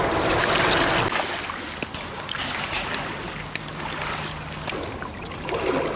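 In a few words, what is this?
lake waves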